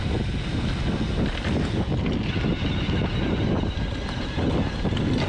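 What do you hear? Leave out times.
Wind buffeting a handlebar-mounted action camera's microphone as a mountain bike rolls fast over a dirt and gravel track, with tyre rumble and many small knocks and clicks from the bike jolting over stones.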